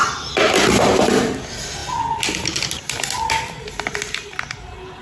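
Kitchen utensils being handled: a short rustle, then a quick run of light clicks and taps of a spoon against containers.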